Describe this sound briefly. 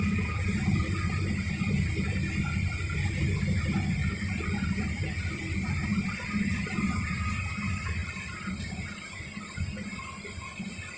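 Bus heard from inside its cabin running on a wet road.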